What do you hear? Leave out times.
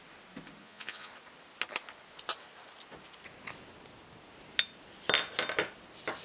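Flat screwdriver prying up the bent tabs of a small sheet-steel engine breather cover: a run of sharp metal clicks and scrapes.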